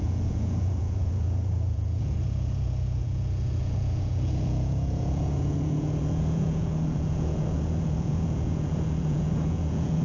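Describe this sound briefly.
KTM 1290 Super Adventure S V-twin engine running steadily as the motorcycle is ridden along a road, heard from an onboard camera.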